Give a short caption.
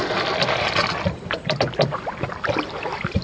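Canoe paddling: paddle strokes splashing, with sharp knocks scattered throughout, most likely paddles striking the hull.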